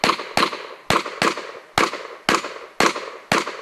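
Shotgun fired in rapid succession: eight loud shots, about two a second, each trailing off briefly.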